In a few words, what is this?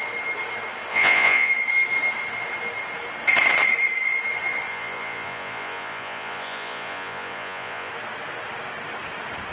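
bell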